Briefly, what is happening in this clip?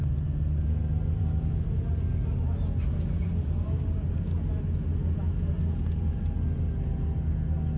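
Steady low drone of a bus's engine and road noise heard from inside the cabin, with faint, indistinct voices in the background.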